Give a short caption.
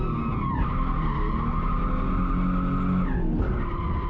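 A VS Commodore's standard 3.8-litre V6 at high revs during a drift run, heard from inside the cabin over tyres skidding on the tarmac. The revs dip and climb back several times.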